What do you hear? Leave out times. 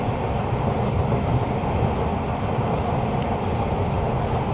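A Kawasaki Heavy Industries C151 metro car with GTO-VVVF traction, running along the track as heard from inside the carriage: a continuous rumble of running noise.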